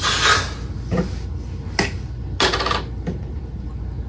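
Small plastic slime cup being handled and opened: a few sharp plastic clicks and taps, the sharpest about two seconds in, and a short scraping rustle just before three seconds. A short breathy noise at the very start.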